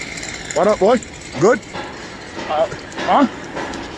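A man's voice calling out short exclamations of "What?", about five of them, each rising then falling in pitch, over a steady background of street noise.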